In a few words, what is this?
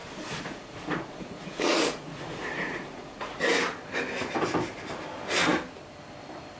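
crying man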